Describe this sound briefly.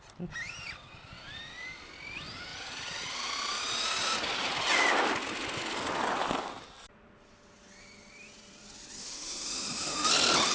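Brushless electric motor and drivetrain of a Thunder Tiger SSK v2 RC monster truck, converted from nitro, whining as it drives in several separate runs. In each run the whine climbs in pitch as the truck speeds up and falls away as it slows or moves off.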